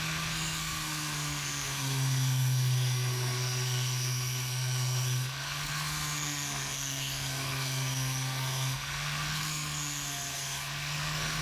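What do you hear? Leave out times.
Angle grinder with a sanding disc running continuously as it grinds down an engine pulley; the motor's pitch sags and recovers again and again as the disc is pressed into the work.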